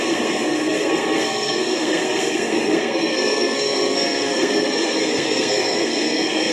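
Lo-fi black metal recording: a dense, steady wall of distorted guitar with little bass.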